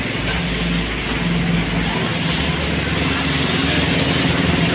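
Room noise of a busy clothing shop: a steady low hum under an even wash of indistinct background noise.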